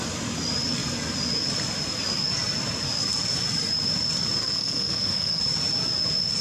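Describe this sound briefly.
Steady outdoor background.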